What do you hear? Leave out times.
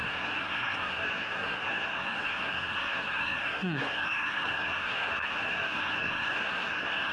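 Steady rushing of a mountain stream.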